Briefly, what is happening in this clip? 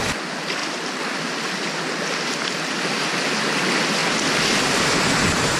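Whitewater of a river in flood rushing and churning in big waves around a kayak, heard from a camera on the boat, with a steady loud wash of water and spray.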